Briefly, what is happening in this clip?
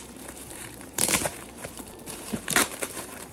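Gift packaging crinkling as it is unwrapped, in irregular rustles.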